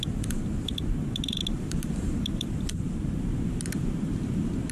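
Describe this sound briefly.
Strong wind buffeting the microphone as a steady low rumble, with sharp high clicks and ticks coming in irregular clusters.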